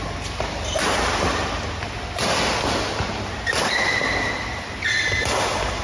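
Badminton racket strikes on a shuttlecock during a doubles rally, about five sharp hits a second or so apart, echoing in a large hall, with short shoe squeaks on the court between hits.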